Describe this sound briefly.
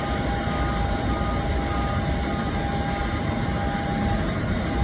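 Boeing 787 jet engines at low taxi power: a steady rumble with a faint high whine.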